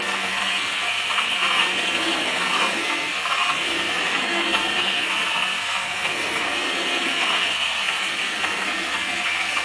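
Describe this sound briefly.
Motor-driven two-turntable drawing machine running, a steady mechanical whir from its rotating discs and linkage.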